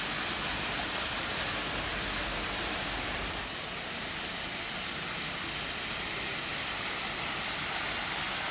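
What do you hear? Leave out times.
Steady rushing and splashing of floodwater as vehicles plough through a flooded street, their tyres throwing up spray.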